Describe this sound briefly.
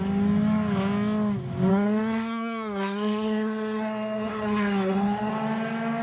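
Car engine revving hard in a drift, its pitch dipping and recovering a couple of times as the revs rise and fall.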